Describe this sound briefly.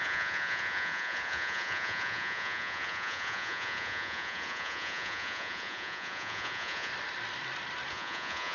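Model freight train running past on curved sectional track: a steady whir of wheels rolling on the rails, with a faint constant hum.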